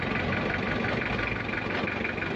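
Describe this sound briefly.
Mitsubishi S4S four-cylinder diesel engine of a forklift running with a steady, rapid diesel clatter.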